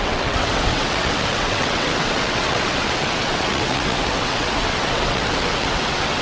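Steady, even rushing noise of a large waterfall heard from across the lake, with no distinct events standing out.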